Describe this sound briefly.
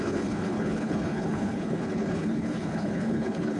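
Boeing 757 jet engines spooling up to takeoff thrust for the takeoff roll, heard from inside the cabin over the wing.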